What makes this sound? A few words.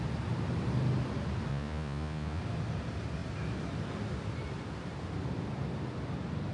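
traffic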